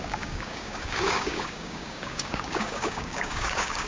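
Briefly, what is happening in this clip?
A hooked tararira (Hoplias) splashing and thrashing at the water's surface close to the bank as it is reeled in, in a few irregular bursts.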